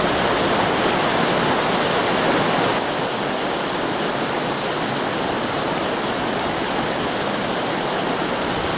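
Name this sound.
stream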